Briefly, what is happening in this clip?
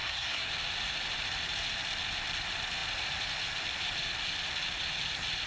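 Freefall wind rushing over a skydiver's helmet-mounted camera, loud and steady.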